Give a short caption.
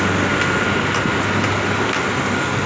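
City street traffic running steadily.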